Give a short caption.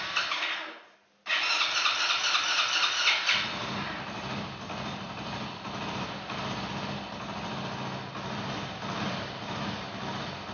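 Freshly rebuilt Hero Splendor+ 97 cc single-cylinder four-stroke engine being started.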